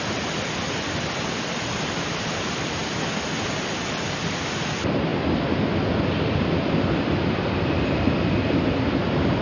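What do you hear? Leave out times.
Rushing water of a waterfall and rocky stream: a steady, loud rush of noise that shifts abruptly in tone and level several times.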